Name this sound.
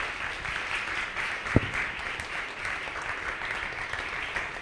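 audience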